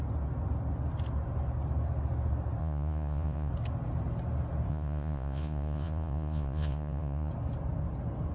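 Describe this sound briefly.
Road and engine noise inside a moving car's cabin at highway speed, a steady low rumble.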